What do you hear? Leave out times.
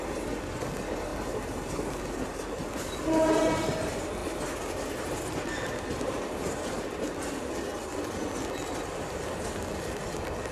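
CC 202 diesel-electric locomotive running past with a rake of empty flat wagons.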